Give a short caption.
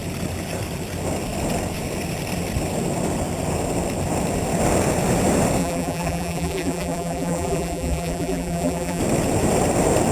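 Wind buffeting the microphone over a steady low hum from the sportfishing boat and water washing along its hull.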